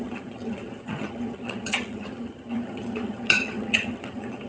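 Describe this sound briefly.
Eating sounds: wet chewing and slurping of a shredded carrot and salmon salad.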